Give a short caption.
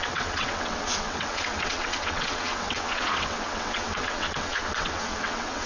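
Slow, irregular typing on a computer keyboard, one key click at a time, over a steady background hiss.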